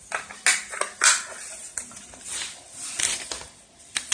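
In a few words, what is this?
plastic bag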